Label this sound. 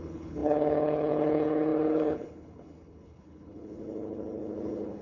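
vehicle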